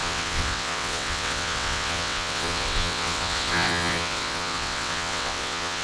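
Stream water running steadily, an even rushing hiss with no break.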